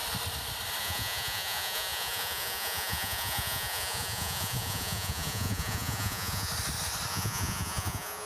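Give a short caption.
Electric drill in a vertical drill stand boring a 35 mm cup-hinge hole in a wooden door with a Forstner bit: a loud motor hiss over an uneven low rumble as the bit cuts.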